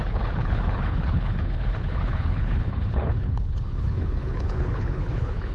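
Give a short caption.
Wind rushing over a body-mounted action camera's microphone as a skier glides downhill, mixed with the hiss of skis sliding on packed snow.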